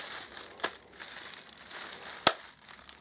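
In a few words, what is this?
plastic bag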